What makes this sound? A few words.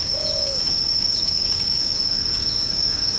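dove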